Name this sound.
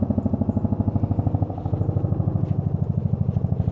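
helicopter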